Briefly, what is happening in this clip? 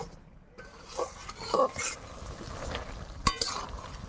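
Goat offal sizzling as it fries in masala in a large kadai.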